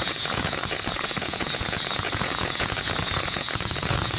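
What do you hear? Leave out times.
Fireworks finale: aerial shells bursting in a dense, unbroken barrage of bangs.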